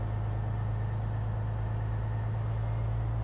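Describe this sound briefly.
Peterbilt semi-truck's diesel engine running steadily while driving, heard from inside the cab as a deep, even drone with road noise. A faint high whine rises and falls a couple of times.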